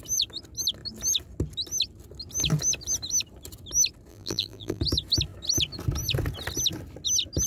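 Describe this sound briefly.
Baby chicken chicks peeping continuously.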